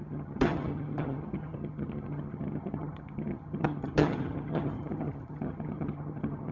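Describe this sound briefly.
Aerial fireworks display.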